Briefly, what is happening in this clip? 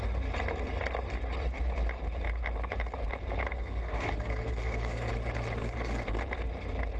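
TrailMaster 200 XRX go-kart engine running steadily while driving along a dirt trail, with a constant rushing noise over it.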